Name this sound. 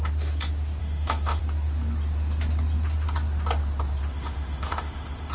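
hand tools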